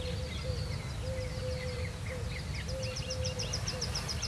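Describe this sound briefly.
Ducklings in a tree-cavity nest peeping over and over in high, thin notes.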